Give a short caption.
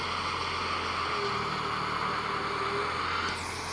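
Engine of a mobile aircraft arresting system running steadily at an even pitch.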